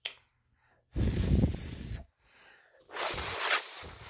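A child breathing hard right at the phone's microphone: two loud, breathy bursts of about a second each.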